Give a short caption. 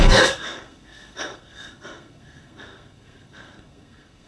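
A woman's loud, sudden gasp.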